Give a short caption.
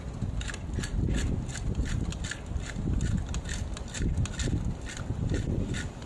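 A metal spoon clicking and scraping against a non-stick frying pan as dried anchovies are stirred and tossed, in many small sharp strikes.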